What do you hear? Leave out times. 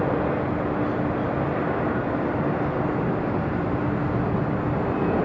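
Airbus A380-861 landing with its four Engine Alliance GP7200 engines running: a steady jet rumble with a constant hum through it, easing slightly as the aircraft touches down and rolls out.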